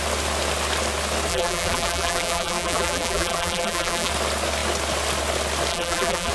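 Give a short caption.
Steady rain falling on wet ground and foliage, an even hiss with no let-up, over a steady low rumble.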